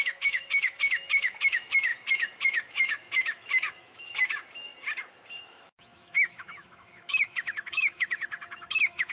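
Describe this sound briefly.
Grey francolin calling.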